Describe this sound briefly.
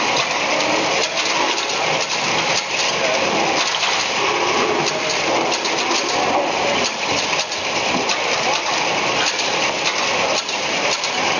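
Aweta-Autoline Pentacup tomato sorting line running: steady mechanical clatter of its conveyors and singulator, with tomatoes rolling and knocking.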